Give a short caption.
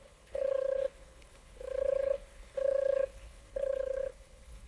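Turtle doves purring.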